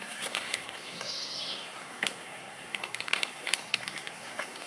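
Scissors snipping open a plastic fly-trap bait pouch, then the pouch crinkling as it is handled: scattered soft clicks and rustles, with a sharper click a little past two seconds in.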